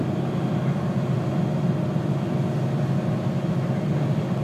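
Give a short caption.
Caterpillar 329 hydraulic excavator's diesel engine running at a steady, even pitch, heard from inside the cab as the machine travels on its tracks.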